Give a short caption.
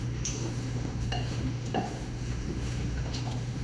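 A fork clinking and scraping in a glass bowl of noodle soup, in scattered short clinks, with the sounds of noodles being slurped and chewed in between.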